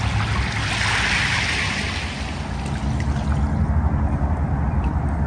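Small waves lapping and washing over a gravel and pebble beach, with one wash swelling and fading about half a second in, over a low rumble.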